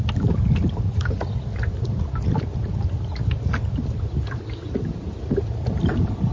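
Small wooden canoe being paddled slowly: scattered small splashes, drips and light knocks of a single paddle in the water, over a low steady rumble.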